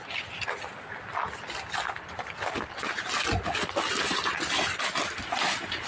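Footsteps crunching through dry leaf litter and twigs on a forest path: irregular crisp steps, several a second.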